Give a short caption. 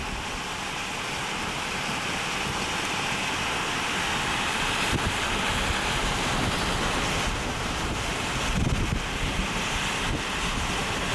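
Strong storm wind rushing over the microphone in a steady loud hiss.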